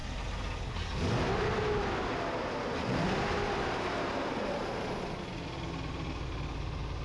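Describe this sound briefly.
2009 Chevrolet 3500HD pickup engine idling steadily, with a couple of sharp clicks.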